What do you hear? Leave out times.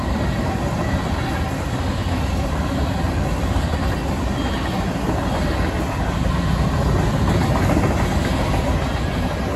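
Covered hopper cars of a Union Pacific grain train rolling past: a steady rumble and clatter of steel wheels on the rails.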